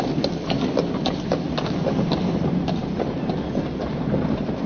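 Street traffic with trams and horse-drawn drays: a steady low rumble of wheels under a run of sharp, irregular clacks, dense for the first two seconds or so and thinning out toward the end.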